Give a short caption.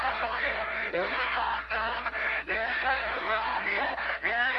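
A man's voice coming over a CB radio's speaker on a strong signal, continuous and garbled so that no words come through, over a steady low hum.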